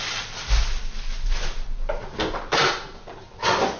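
Rustling and knocks from a boxed keyboard being carried and handled: a low bump about a second in, then two sharp clacks a little under a second apart near the end.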